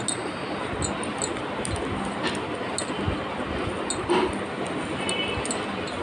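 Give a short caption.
Knitting needles clicking lightly and irregularly as stitches are worked, over low background noise.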